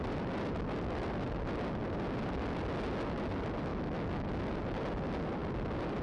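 Wind buffeting the microphone of a camera on a moving vehicle, mixed with engine and road noise; loud and steady, with no distinct events.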